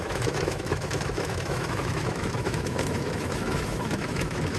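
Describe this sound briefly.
Rain falling on the car's roof and windshield, heard from inside the cabin: a steady hiss thick with many sharp drop hits.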